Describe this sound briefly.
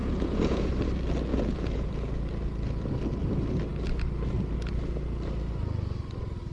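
Small motor scooter's engine running under way over a rutted sand track, with a few sharp knocks and rattles from the bike over the bumps.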